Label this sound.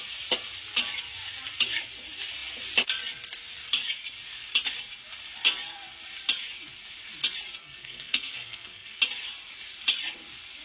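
stir-frying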